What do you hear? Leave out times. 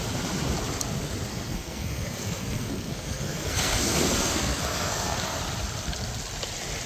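Sea waves washing on the shore with wind buffeting the microphone.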